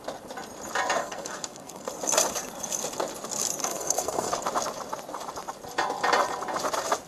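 Irregular metallic clicks and rattles as a belt of .50-calibre ammunition is handled and laid into a heavy machine gun's feed tray during a reload, with louder knocks about two and six seconds in.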